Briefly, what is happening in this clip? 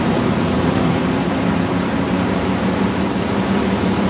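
Light aircraft in flight: a steady engine drone under loud wind rush. The engine note shifts slightly in pitch a few times.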